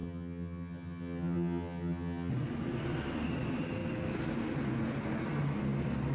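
A steady low engine hum from a running vehicle or machine off-camera, continuing throughout.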